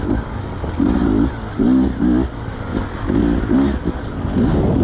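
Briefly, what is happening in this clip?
2020 Beta 300RR two-stroke dirt bike engine revving in short bursts of throttle.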